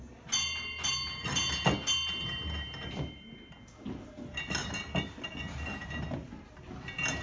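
Metal being struck: a quick series of sharp metallic knocks leaves a ringing tone that dies away a few seconds later, followed by a few more clinks.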